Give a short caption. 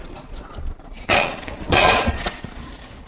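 Handling noise as a foam-insulated plywood box is lifted onto a table and opened.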